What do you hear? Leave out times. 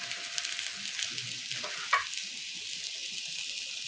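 Egg-soaked baguette slices frying in butter in a nonstick pan.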